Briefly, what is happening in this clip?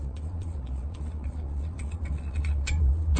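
Scattered metal clinks of an adjustable spanner and a steel seal-press tool as the tool's nut is undone and the tool is taken off a Unimog front hub.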